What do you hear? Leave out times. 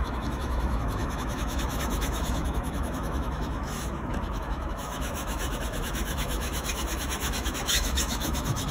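A wax crayon held on its side and rubbed back and forth across paper, colouring in a broad area: a faint, steady scratchy rubbing.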